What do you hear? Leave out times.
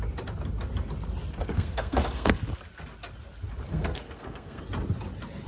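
A Ford 4x4 crawling over a rough dirt track: a low engine rumble under frequent clicks and knocks as the body and suspension rattle over the bumps.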